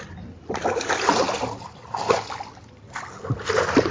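A large catfish thrashing and splashing in the water as it is being landed, in two bursts: one about a second in and another near the end.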